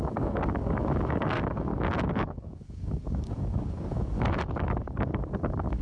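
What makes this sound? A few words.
wind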